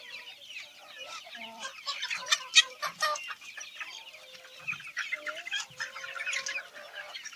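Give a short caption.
Flock of improved village chickens clucking.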